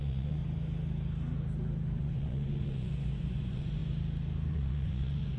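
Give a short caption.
Soccer-match sideline ambience: scattered distant voices of players and spectators over a steady low drone.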